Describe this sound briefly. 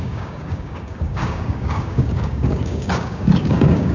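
Horse's hoofbeats cantering on sand arena footing.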